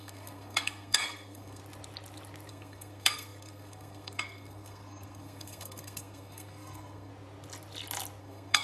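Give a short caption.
Metal spoon stirring thick gram-flour batter in a glass bowl, clinking against the glass about a dozen times at irregular intervals. A steady low hum runs underneath.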